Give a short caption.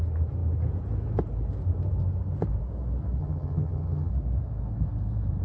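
Car rolling slowly, a steady low rumble of engine and tyres heard from inside the cabin, with a few sharp ticks.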